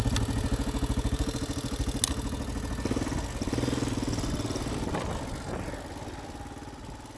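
ATV engine running as the quad rides along a dirt trail, its note shifting a little about two and a half seconds in. The sound fades out over the last few seconds.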